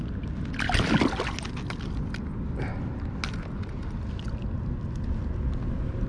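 Rushing river water and sloshing, heard close on a GoPro's microphone as a steady low rumble, with small knocks and splashes; a louder splash about a second in.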